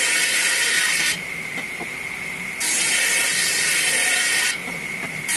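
Table saw ripping wooden boards into strips. The blade runs with a steady whine. Three cuts each add a loud hiss of the blade through wood, lasting one to two seconds: one at the start, one about two and a half seconds in, and one beginning near the end.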